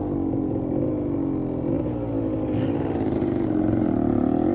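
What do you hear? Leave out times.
Several engines revving, their pitches repeatedly rising and falling and crossing one another.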